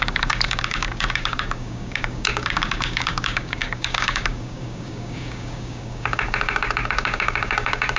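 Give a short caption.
Typing on a KBD67 Mk II mechanical keyboard with lubed Durock POM linear switches on an FR4 plate, in runs separated by short pauses.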